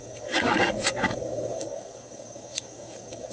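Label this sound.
scissors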